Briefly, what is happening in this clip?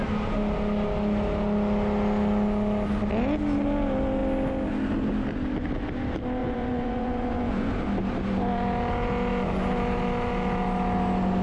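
A car engine pulling steadily while driving, with road noise.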